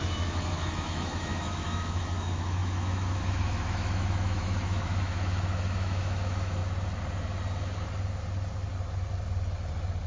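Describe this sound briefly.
International 5488 tractor's six-cylinder 466 cubic inch turbo diesel running steadily under load while pulling field equipment.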